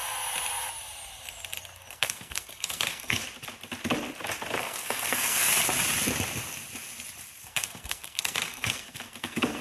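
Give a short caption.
Large silver maple limb cracking and splitting as it gives way under a chainsaw cut: a dense run of sharp cracks.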